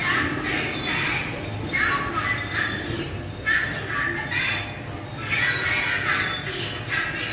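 Din of an indoor kiddie-ride arcade: repeated short, high bursts of sound every second or so over a steady low hum of the hall.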